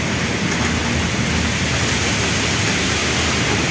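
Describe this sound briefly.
Steady rain falling, a constant even hiss.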